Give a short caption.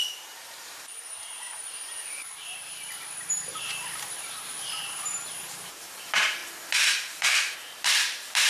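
Birds chirp and a high insect buzz comes and goes, with scattered light knocks and clicks of handwork.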